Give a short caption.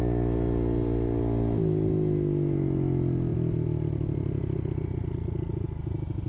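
Dirt bike engine running under way, heard from the bike itself: a steady drone that eases slightly down in pitch.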